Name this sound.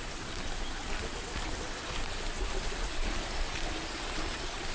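stream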